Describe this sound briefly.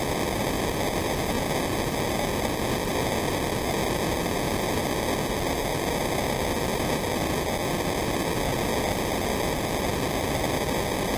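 Loud, steady, unbroken hiss of underwater noise picked up by a camera filming beneath the surface, with no breathing rhythm or bubble bursts in it.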